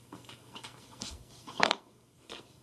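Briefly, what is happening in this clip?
Soft scattered taps, clicks and rustles of handling.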